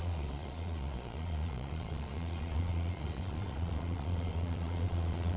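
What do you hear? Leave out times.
Freight train's rail cars rolling away along the track: a steady low rumble with wheel and rail noise over it.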